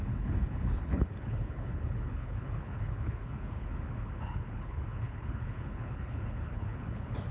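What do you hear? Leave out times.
CAF NS-07 metro train running, heard from inside the driver's cab: a steady low rumble.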